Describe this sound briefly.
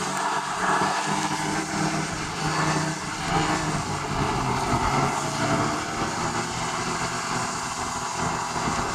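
Inside a moving car: steady engine and road noise, with the engine's pitch shifting slowly up and down.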